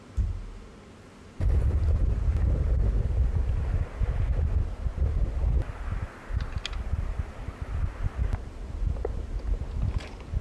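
Wind buffeting a microphone: a loud, gusty low rumble that starts about one and a half seconds in and keeps rising and falling irregularly.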